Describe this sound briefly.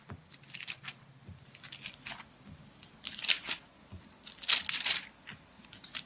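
Thin Bible pages rustling and crinkling as they are leafed through, in short irregular swishes.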